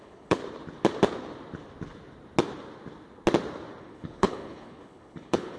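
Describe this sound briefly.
A Sunshine "King Crown" 100-shot firework cake firing.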